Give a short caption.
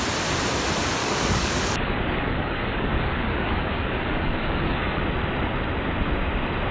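A mountain-creek waterfall in heavy flow, swollen by days of rain: a steady, loud rush of falling water, with white water tumbling over boulders.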